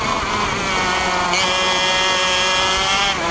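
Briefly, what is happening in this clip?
IAME Leopard 125cc two-stroke kart engine heard onboard at racing speed.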